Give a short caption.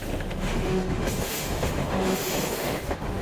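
Diesel locomotive and its train passing directly over a phone lying between the rails: a loud, close rumble of wheels and running gear with many sharp clacks.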